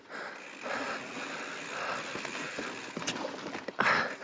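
A 2020 YT Izzo mountain bike ridden slowly over sandstone slickrock and dirt: a rough, uneven noise of tyres and drivetrain that swells and dips, with a sharp click about three seconds in.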